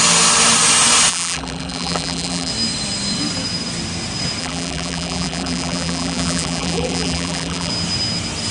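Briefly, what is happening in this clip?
Cordless drill boring a hole into the intake coupler just ahead of the throttle body for a vacuum fitting. A couple of short bursts come first.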